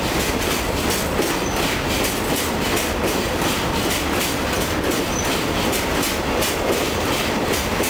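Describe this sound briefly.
Seino Railway freight train of Hoki 9500 hopper wagons rolling past close by, a steady loud rumble with the wheels clacking rhythmically over the rail joints.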